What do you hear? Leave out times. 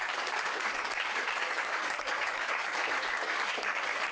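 An audience clapping steadily.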